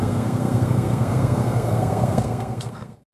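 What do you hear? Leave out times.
Passenger train moving away along the track: a steady low engine drone with a fast, even pulsing.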